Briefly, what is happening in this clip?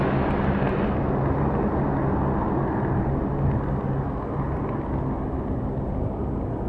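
AgustaWestland AW109S Grand twin-turboshaft helicopter (two Pratt & Whitney Canada PW207C engines) flying away after takeoff. Its steady low rotor hum fades gradually as it climbs into the distance.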